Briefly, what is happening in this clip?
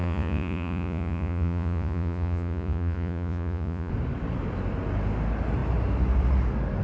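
Road traffic on a busy city street.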